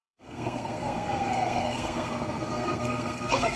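A distant siren, its tone slowly falling and rising, over steady city street noise.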